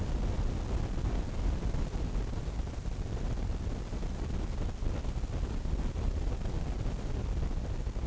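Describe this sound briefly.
Steady low rumble of road, tyre and wind noise inside a car driving at highway speed.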